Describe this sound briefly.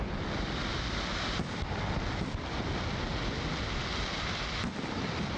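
Fireworks display: aerial shells bursting in a dense, continuous run of sharp bangs and pops.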